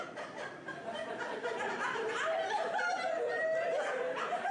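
Several people laughing and chattering at once, an overlapping murmur of voices and chuckles with no clear words.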